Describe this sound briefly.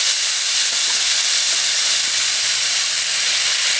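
Minced garlic sizzling in oil in a carbon-steel wok, with a metal ladle scraping and tapping the pan.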